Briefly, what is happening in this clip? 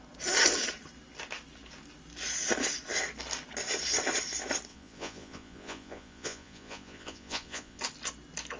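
Close-miked eating of a Subway flatbread sandwich: bites into the soft, chewy bread and chewing with many small wet mouth clicks and smacks.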